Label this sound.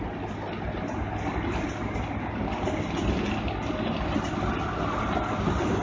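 motorhome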